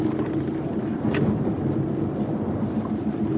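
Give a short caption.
Honda outboard motor running steadily at low speed while the boat creeps along.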